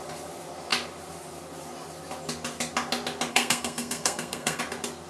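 Fingertips rubbing and scratching through thick hair at the scalp: one crisp crackle about a second in, then a fast run of crackling rubs from a little before halfway until near the end.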